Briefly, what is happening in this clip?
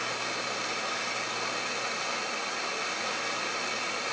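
Jeweller's soldering torch burning with a steady hiss as its blue flame heats a silver filigree joint so the solder fed from a solder pick will flow.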